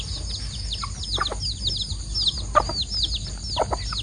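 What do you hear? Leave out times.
Young chicks peeping constantly, a dense run of short, high cheeps that fall in pitch, over a hen's clucking and short sharp taps as beaks peck rice off concrete.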